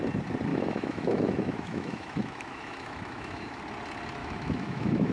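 Dump truck's engine running while its tipper bed is raised to dump a load of soil, with a faint steady whine in the middle. Wind buffets the microphone at the start and again near the end.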